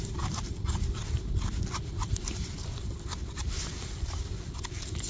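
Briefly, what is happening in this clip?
Small knife scraping and trimming the firm stem of a freshly picked porcini, a run of short, crisp scrapes and clicks, over a steady low rumble.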